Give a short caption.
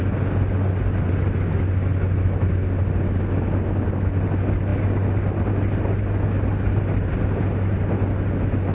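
Kawasaki Z750S motorcycle's 748 cc inline-four engine droning steadily at a cruise, under a constant rush of wind and road noise.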